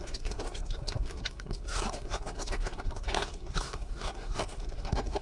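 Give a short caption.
Close-miked crunching and chewing of crispy breaded fried chicken, a steady run of crackles and clicks.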